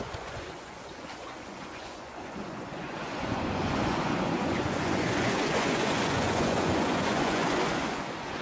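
Small sea waves breaking and washing up a sandy shore, the surf hiss swelling to a peak about two-thirds of the way through, then fading as the wash draws back.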